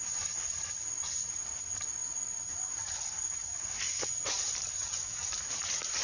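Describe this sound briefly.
Steady high-pitched insect drone running throughout, with two spells of brief crackling rustles.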